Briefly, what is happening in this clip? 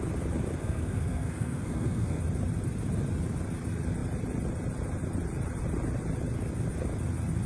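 Steady, loud drone of an aircraft's engine heard from inside the aircraft, a dense low noise with faint steady tones that does not change.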